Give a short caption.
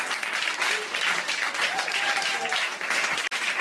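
Audience applauding steadily.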